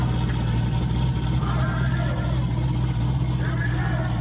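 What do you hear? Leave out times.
A donk's engine idles steadily.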